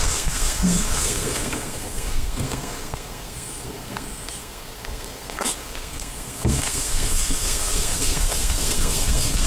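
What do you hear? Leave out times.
Paper towel rubbed back and forth over a MacBook's glass screen, a rhythmic scrubbing that works toilet bowl cleaner in to strip the anti-glare coating.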